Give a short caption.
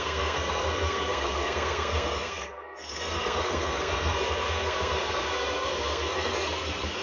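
LESU 850K RC dozer's onboard sound module playing a simulated diesel engine rumble through its small speaker, mixed with the whirr of the track drive motors as the model pivots on its tracks.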